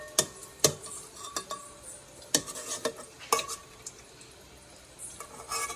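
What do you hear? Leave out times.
Metal spoon clinking and scraping against a metal pot while fried pheni are turned in sugar syrup.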